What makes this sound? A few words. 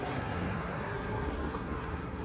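traffic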